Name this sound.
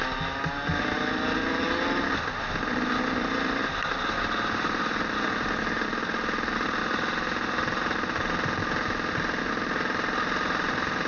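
motorcycle engine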